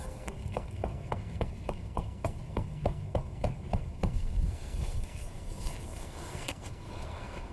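A run of about a dozen sharp, evenly spaced knocks, roughly three a second, starting about half a second in and stopping before the middle. A single fainter click follows a couple of seconds later.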